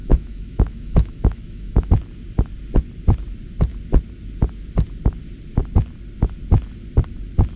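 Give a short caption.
Footsteps going up a carpeted staircase.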